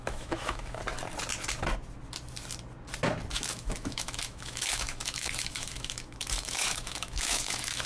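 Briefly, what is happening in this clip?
Paper wrapping and a sealed foil trading-card pack being torn open and crinkled by hand: irregular crackling and rustling.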